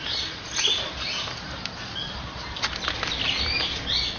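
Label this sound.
chirping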